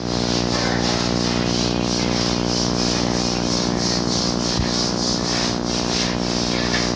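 A steady mechanical hum with a rushing hiss that pulses about three times a second, and a single click about four and a half seconds in.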